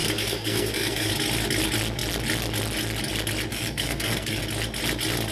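Ram 1500 R/T's 5.7 Hemi V8 idling steadily through its performance exhaust, a deep, even engine note without revs.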